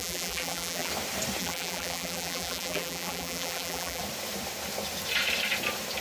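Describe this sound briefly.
Puri deep-frying in hot oil in an iron wok.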